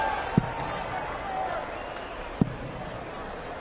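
Two steel-tip darts thudding into a bristle dartboard, one about half a second in and the next about two seconds later, over the low hubbub of an arena crowd.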